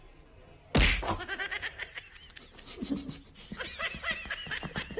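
A sharp thud about a second in, then a person laughing in quick repeated bursts.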